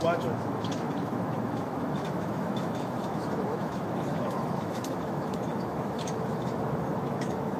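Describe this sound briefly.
Steady low background hiss, with a few brief faint voices and scattered light clicks.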